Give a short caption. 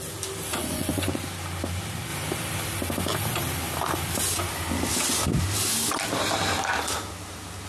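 Scattered clicks and knocks from hands handling the Mac Pro's aluminium tower case, over a steady low hum.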